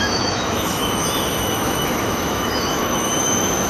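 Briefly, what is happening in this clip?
Tropical forest ambience: insects keep up steady high-pitched drones at several pitches over a constant hiss.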